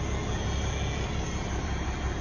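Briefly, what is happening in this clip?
The truck's Cummins Big Cam 4 straight-six diesel idling, heard from inside the cab as a steady low rumble.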